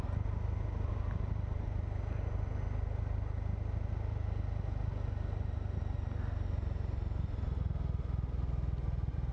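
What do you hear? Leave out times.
Motorcycle rolling down a steep hill road with the throttle closed, coasting, heard as a steady low rumble of wind and road noise.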